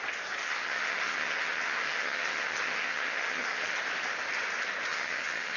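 Audience applauding: dense, steady clapping that starts to die down near the end.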